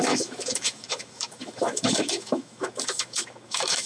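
Hands rummaging through slips of paper in a cardboard box, a run of irregular rustles and crinkles as a slip is pulled out.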